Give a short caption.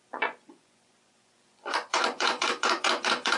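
Wooden block and metal hardware of a homemade angle-grinder lathe jig being handled and fitted by hand.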